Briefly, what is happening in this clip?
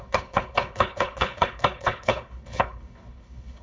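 Chef's knife chopping red onion on a wooden cutting board.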